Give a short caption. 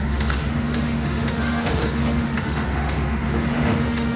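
A steady machinery drone with a constant low hum, with scattered light metallic clicks and clinks from steel stirrups being fitted onto a column rebar cage.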